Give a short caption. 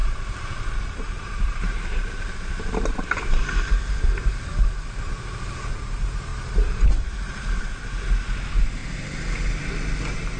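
CFMoto X5 ATV engine running over rough, rocky ground.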